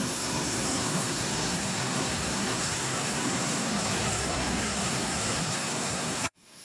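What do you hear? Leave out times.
Aircraft engines running: a steady drone with a thin high whine that rises slowly.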